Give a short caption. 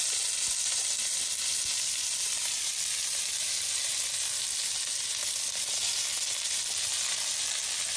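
Chopped onion, bell peppers, pineapple and tomato sizzling steadily in hot oil in a wok as they are stir-fried, with a spatula now and then ticking and scraping against the wok.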